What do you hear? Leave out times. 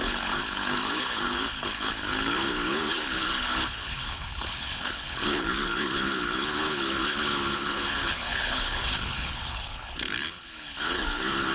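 Yamaha 450 four-stroke motocross bike engine revving up and down over and over as it is ridden hard.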